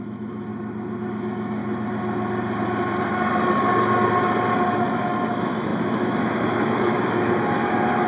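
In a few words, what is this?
freight train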